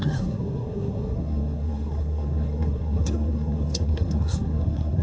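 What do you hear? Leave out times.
A person chewing and biting McDonald's french fries close to the microphone, in small scattered crunches over a steady low hum.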